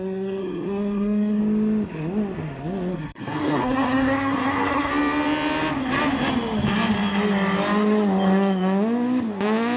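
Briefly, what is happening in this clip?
Rally cars run one after another on a tarmac stage. Their engines rev up hard and drop back over and over through gear changes and corners. Among them are a red Volvo 900-series saloon and a white Opel Kadett E hatchback.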